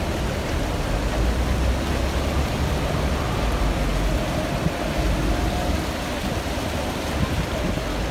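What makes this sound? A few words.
traffic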